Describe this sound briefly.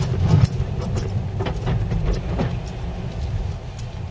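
A car's low engine and road rumble heard from inside the cabin.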